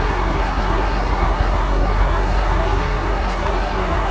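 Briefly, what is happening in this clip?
1987 Mercedes-Benz 560SL's 5.6-litre V8 idling steadily, a low even rumble heard from beside the car.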